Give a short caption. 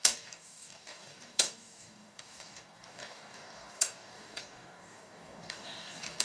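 Irregular sharp clicks and knocks, about ten loud ones among smaller ticks, from hard plastic and metal parts and tools being handled while a VCR is taken apart, over a faint steady low hum.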